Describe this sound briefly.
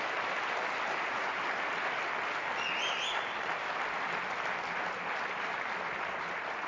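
A large audience applauding steadily.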